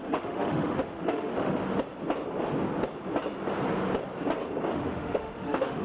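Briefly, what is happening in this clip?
Catalan Talgo train rolling past at low speed, its wheels clicking over rail joints in a long run of clicks.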